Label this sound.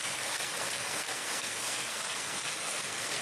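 paper folder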